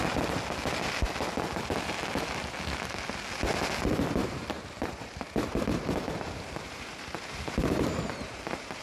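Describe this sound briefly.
Fireworks display: a dense, continuous run of bangs, pops and crackling from bursting shells.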